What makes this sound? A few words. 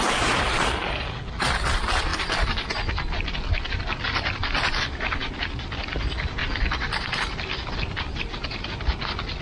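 dog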